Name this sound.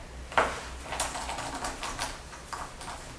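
screwdriver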